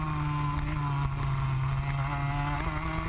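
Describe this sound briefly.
Rotax Max 125 single-cylinder two-stroke kart engine heard from on board at racing speed, its pitch rising under throttle and dropping as the kart slows for corners several times over.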